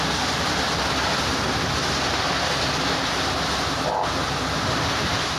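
Heavy rain pouring down in a storm: a loud, steady hiss that starts abruptly just after the start, with a brief higher tone about four seconds in.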